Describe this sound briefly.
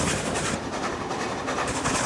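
Steam trains running side by side at speed, a steady rush of wheel and rail noise.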